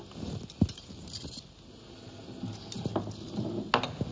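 Light jingling of bangles and soft clinks against a ceramic plate as a hand mixes a dry flour-and-sugar powder, with a few sharper clicks near the end.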